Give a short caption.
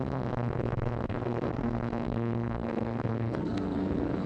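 Onboard sound of a Durafly Tundra RC plane's electric motor and propeller: a steady drone over wind hiss.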